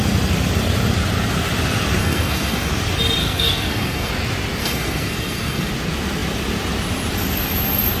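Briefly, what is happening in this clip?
Road traffic on a multi-lane city avenue: motorcycles and cars passing in a steady stream.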